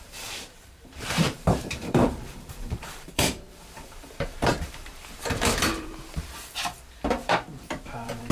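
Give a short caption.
Irregular knocks, clunks and rustling of a MIG welder being set on a steel welding cart and its torch lead and cables being handled.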